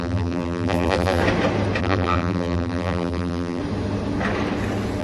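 Toy RC excavator's small electric motors and gearboxes whirring steadily, with a run of clicks and rattles between about a half and two and a half seconds in.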